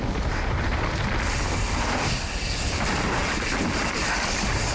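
Wind rushing over an action camera's microphone mixed with mountain bike tyres rolling fast over a packed-dirt trail: a loud, steady low rumble.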